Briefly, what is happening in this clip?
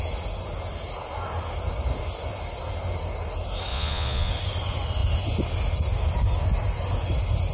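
Insects trilling steadily: a continuous high-pitched buzz with a regular pattern of shorter chirps beneath it, over a low rumble.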